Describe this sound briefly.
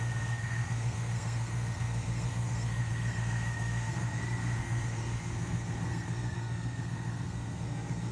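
Supercharged engine of a box-body Chevy Caprice idling steadily.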